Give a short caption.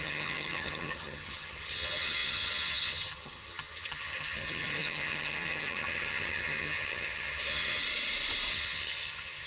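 Scuba diver breathing through a regulator underwater.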